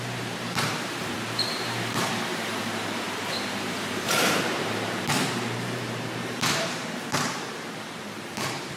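A basketball bouncing on a concrete court: about eight sharp thuds at uneven intervals, over a low steady hum.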